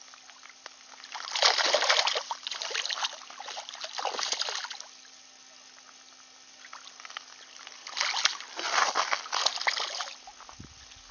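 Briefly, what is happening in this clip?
A freshly released rainbow trout splashing in shallow water at the shore's edge, in several separate bursts with quiet between.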